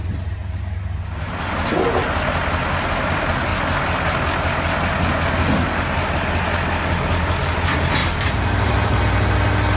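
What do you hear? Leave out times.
A truck-mounted mobile crane's diesel engine runs steadily during a lift.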